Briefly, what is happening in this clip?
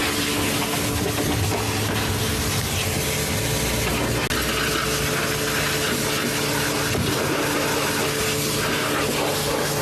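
High-pressure washer jet hissing as it sprays the car's body and wheels, over a steady machine hum.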